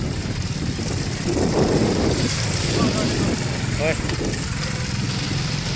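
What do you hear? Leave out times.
Motorcycle engines running steadily at low speed over a rough dirt track, a continuous low drone throughout, with voices calling out now and then.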